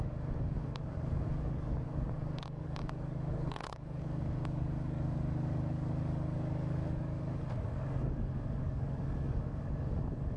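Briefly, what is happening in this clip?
Honda Deauville 650's V-twin engine running as the motorcycle rides along, with wind and road noise over a front-mounted camera.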